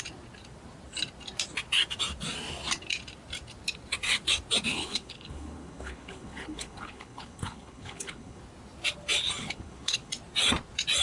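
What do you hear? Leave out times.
Vegetable peeler drawn along a cucumber, shaving it into long ribbons.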